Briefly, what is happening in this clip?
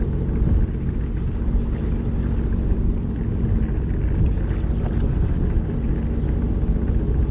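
Jet ski engine running at low, idling speed as the craft moves slowly across the water, a steady low drone.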